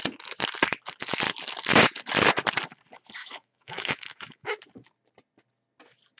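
Trading-card pack wrappers being torn open and crinkled by hand: a dense crackling rustle for about four seconds, loudest near the middle, then a few short rustles.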